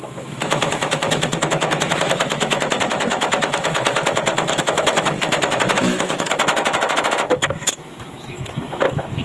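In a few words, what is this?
power tool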